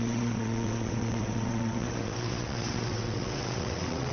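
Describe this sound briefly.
Jet ski engine running under way, its pitch shifting up and down a few times with the throttle, over rushing water spray and wind buffeting the microphone.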